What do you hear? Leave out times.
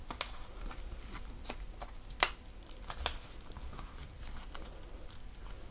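Protective release paper being peeled back off the sticky glue of a diamond painting canvas, giving faint crackling, tearing noises.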